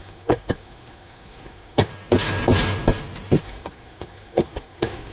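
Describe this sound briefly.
A stylus tapping and scraping on an interactive smartboard screen as handwriting is put down.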